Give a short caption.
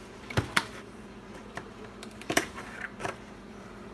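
A few sharp clicks and light taps of handling on a kitchen counter.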